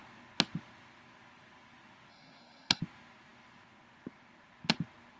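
Three pairs of short, sharp clicks about two seconds apart, plus one faint click: a computer mouse button pressed and released.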